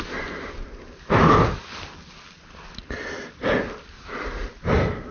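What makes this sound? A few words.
breathing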